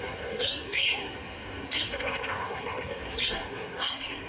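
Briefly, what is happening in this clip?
A small flock of budgerigars chirping.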